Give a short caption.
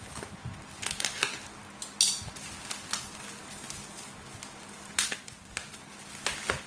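Plastic parcel wrapping and packing tape crinkling and tearing as hands pull the package open, in irregular crackles with a few sharper rips.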